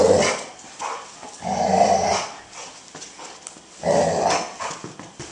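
Dog growling in play: three rough growls about two seconds apart, the first the loudest.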